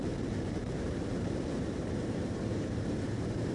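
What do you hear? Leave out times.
Royal Enfield Continental GT 650's parallel-twin engine running at a steady cruise, heard with steady wind rush as the motorcycle rides along.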